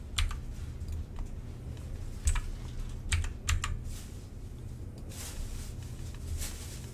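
A handful of separate computer keyboard key presses, single clacks with a quick pair near the middle, over a low steady hum.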